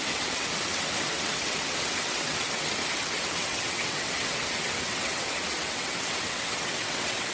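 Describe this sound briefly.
Heavy downpour of rain splashing onto water-covered concrete: a steady, even hiss that neither builds nor breaks off.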